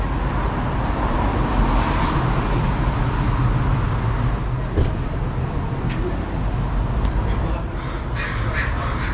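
City street ambience: a steady low rumble of traffic, with a crow cawing near the end.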